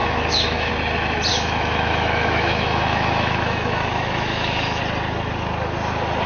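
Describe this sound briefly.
Police helicopter flying overhead, its rotor and turbine giving a steady drone and rush.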